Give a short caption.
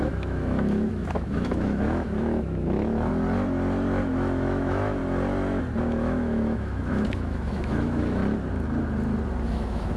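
Can-Am Outlander ATV engine running at low speed on a dirt trail, its pitch rising and falling with the throttle, over a steady low rumble with scattered clicks and knocks.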